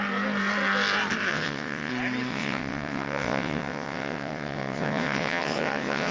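Hill-climb race car engine running at sustained revs. It drops in pitch about one and a half seconds in, as at a gear change, then holds steady.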